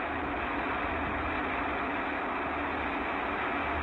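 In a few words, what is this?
rocket motor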